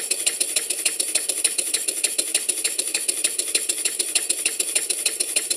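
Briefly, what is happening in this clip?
Stuart No. 1 single-cylinder double-acting model steam engine running smoothly, its main bearing freshly adjusted: a quick, even beat of steam exhaust puffs and light mechanical clicks over a steady hiss.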